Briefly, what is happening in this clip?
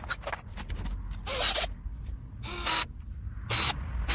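Hands handling tools and speaker parts: clinking and clatter of metal drill bits and sockets being rummaged in a toolbox.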